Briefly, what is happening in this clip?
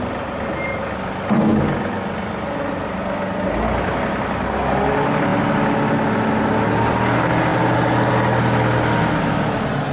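John Deere 2038R compact tractor's three-cylinder diesel engine running, its speed rising and falling as it works.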